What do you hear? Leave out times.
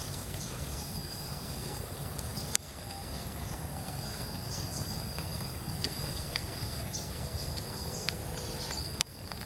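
Steady chorus of insects chirring throughout, with short knocks and clicks of clay pots and a mortar being handled, clustered later on.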